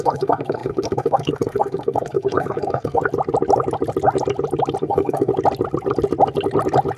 I used:
-Rode M2
-Plastic bucket
-Stainless steel straw
-Focusrite Solo
bubble, burbuja, field-recording, water